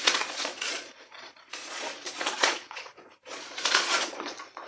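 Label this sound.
paper tearing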